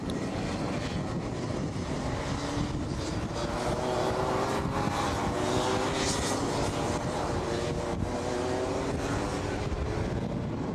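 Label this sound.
kart engine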